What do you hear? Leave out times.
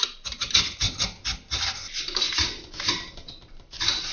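Abrasive rubbing strokes on the rifle's steel, scrubbing off rust by hand.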